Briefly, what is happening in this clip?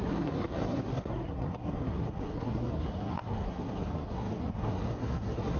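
Wind rushing over the microphone of a hang glider in flight, loud and steady with constant buffeting.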